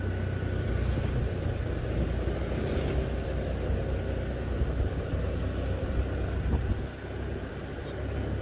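Motor scooter riding along a street heard from the rider's seat: wind rumbling on the microphone over the engine and road noise, easing a little about six and a half seconds in.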